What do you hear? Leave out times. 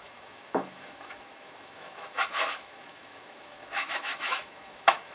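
Kitchen knife sawing through raw chicken on a plastic cutting board: groups of short rasping strokes broken by sharp knocks.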